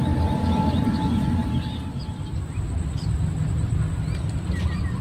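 Outdoor ambience of a steady low rumble, like wind on the microphone. From about two seconds in, short falling bird chirps come now and then, more often near the end.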